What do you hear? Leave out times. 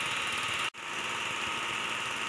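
Hammer-mill husk grinder running steadily at speed, pulverising rice husks into fine bran meal.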